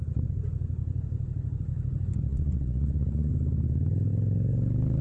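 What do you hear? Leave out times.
Yamaha MT-07 (FZ-07) parallel-twin engine under way.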